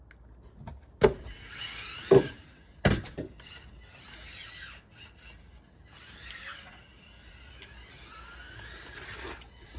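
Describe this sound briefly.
Losi Micro-B micro RC buggy's electric motor and gears whining, the pitch rising and falling as it speeds up and slows down on a wooden deck.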